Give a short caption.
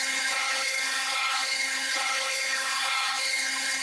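CNC router spindle with a small end mill conventional-milling a circular pocket in aluminum, at 32.5 in/min feed and 0.03 in depth of cut.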